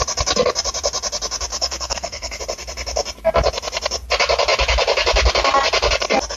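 Spirit box radio scanner sweeping through stations over a small external speaker: a fast, evenly chopped static hiss with brief radio fragments. It drops out briefly a few times and gets louder about halfway through.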